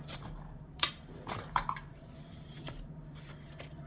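A deck of cards being shuffled by hand: faint, irregular rustles and soft card taps, with one sharper snap about a second in.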